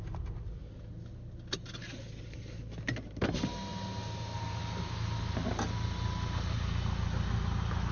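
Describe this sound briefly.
Low rumble of a car rolling slowly, heard from inside the cabin, with a few sharp clicks.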